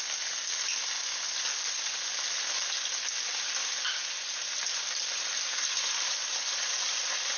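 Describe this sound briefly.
Chopped onions and ginger-garlic paste frying in oil in a pan: a steady sizzle with scattered small crackles.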